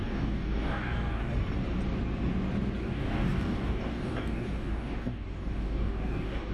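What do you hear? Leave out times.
Car cabin noise while driving: a steady low road-and-engine rumble.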